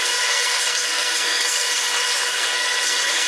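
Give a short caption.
Rotary milking parlour machinery running.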